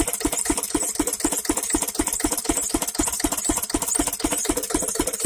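Field Marshal 8 HP single-cylinder diesel stationary engine running steadily under load, driving a water pump by flat belt. It beats evenly at about five to six firing knocks a second.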